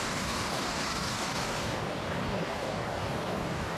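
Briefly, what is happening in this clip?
Whitewater rapid rushing and churning in a steady loud roar of water.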